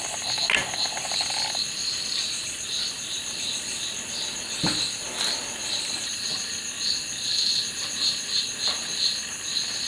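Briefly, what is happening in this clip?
Insects chirring steadily in the background.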